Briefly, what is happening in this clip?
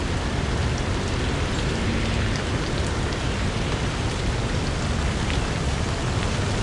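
Steady rain falling, with scattered sharper drop ticks over an even hiss and a low rumble underneath.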